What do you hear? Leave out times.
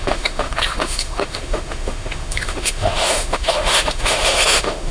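Close-miked eating: a person chewing and crunching braised bamboo shoots with steady wet mouth clicks.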